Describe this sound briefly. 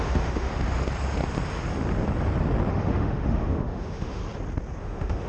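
Honda Varadero V-twin motorcycle riding along a gravel road.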